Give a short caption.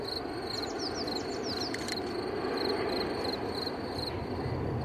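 Electric-hauled sleeper train rolling across a long viaduct with a steel truss span.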